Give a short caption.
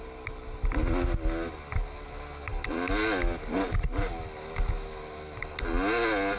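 GasGas dirt bike engine revving up and down over and over as it is ridden hard, with many short knocks mixed in.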